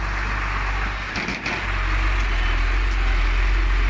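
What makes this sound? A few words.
truck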